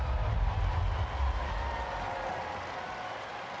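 Studio audience cheering and applauding, with a low rumble underneath that stops a little past halfway.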